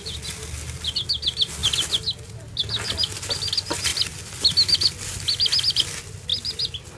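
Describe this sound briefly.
Baby chicks peeping.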